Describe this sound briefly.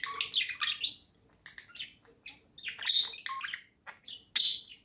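Budgerigars chattering.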